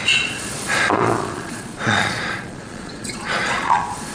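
A wounded man's laboured gasping breaths, about four in a row, with water being poured at the bedside.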